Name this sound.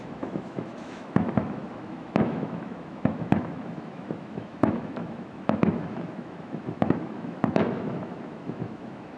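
fireworks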